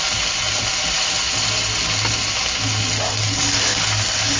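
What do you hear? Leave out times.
Bacon sizzling in a non-stick frying pan on a camping stove: a steady crackling hiss of fat frying, with a low hum that comes and goes underneath.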